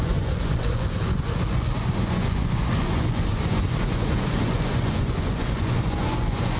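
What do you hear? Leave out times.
Sea waves breaking and washing up a sandy beach, under a steady heavy rumble of wind buffeting the microphone.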